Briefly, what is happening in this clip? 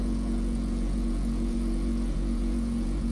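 Suzuki GSX-R1000 K8 inline-four starts.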